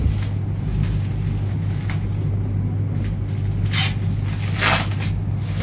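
Clear plastic wrapping on a pack of carpet tiles being pulled and crinkled by hand, with two short sharp crackles about three and a half and four and a half seconds in, over a steady low hum.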